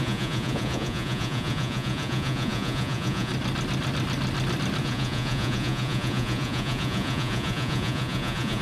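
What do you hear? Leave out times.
1991 Yamaha FZR1000's inline-four engine idling steadily, heard close to the bike.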